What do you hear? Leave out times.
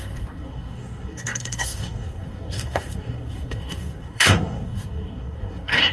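Metal hand tools clinking and knocking against the strut and steering-knuckle bolts.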